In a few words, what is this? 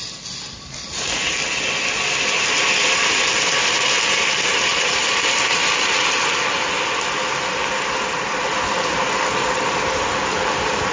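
boiling water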